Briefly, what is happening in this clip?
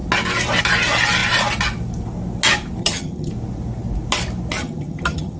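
A metal spoon stirring and scraping a thick creamy mixture around a metal wok.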